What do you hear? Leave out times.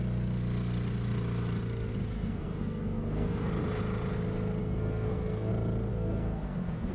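A small Yamaha 3 hp outboard motor runs steadily as it drives an inflatable kayak through choppy water.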